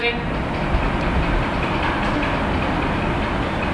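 Steady rushing background noise with a low rumble underneath, unbroken and without clear strokes or tones.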